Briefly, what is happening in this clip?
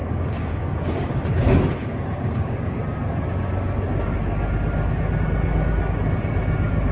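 Cabin noise of a Solaris Urbino 18 IV Hybrid articulated bus under way.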